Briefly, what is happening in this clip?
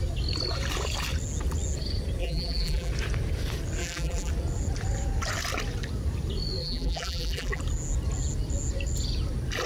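Bare feet wading through shallow, muddy pond water.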